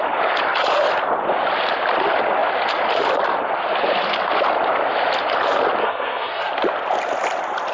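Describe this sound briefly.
Steady rush of moving river water.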